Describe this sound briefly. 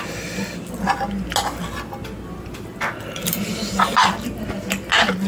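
Metal spoon scraping and clinking against a frying pan while fried rice is scooped up.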